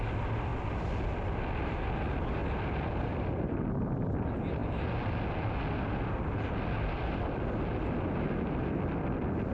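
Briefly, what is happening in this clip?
Steady noise of a motor yacht under way: its engine running, water rushing past the hull and wind buffeting the microphone.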